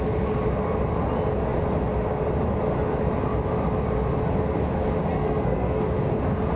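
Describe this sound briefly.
NS passenger train running along the line, heard from the driver's cab: a steady rumble of wheels on rails with a steady hum over it, and a few light clicks.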